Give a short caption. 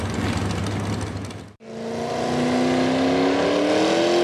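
Modified small-block V8 pulling trucks running at full throttle while dragging a pulling sled.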